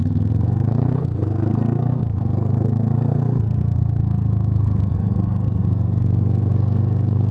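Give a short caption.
Kawasaki ER-6n parallel-twin engine running as the motorcycle rides at city speed.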